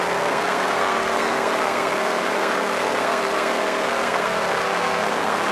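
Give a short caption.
Springer all-terrain vehicle's engine running at a steady cruising speed while driving, close and loud.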